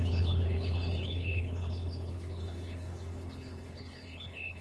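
Birds chirping and twittering in quick short calls over a low steady hum, the whole fading out gradually.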